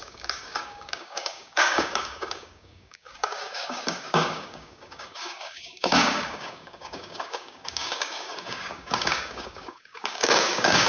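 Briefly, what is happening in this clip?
Thin clear plastic clamshell food container being handled and opened: irregular crackling and clicking of the plastic lid in several short bursts.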